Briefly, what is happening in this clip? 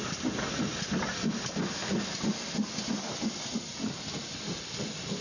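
Steam tank locomotive pulling out with its train.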